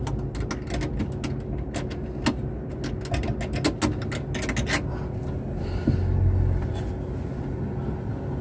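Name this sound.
hand tools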